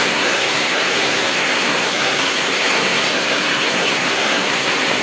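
Heavy rain pouring steadily in a rainstorm, a dense, even hiss.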